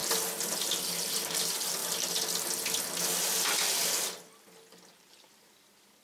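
Kitchen tap spray running onto a stainless steel knife blade and into a stainless steel sink, with a steady low hum under the water. The water cuts off about four seconds in.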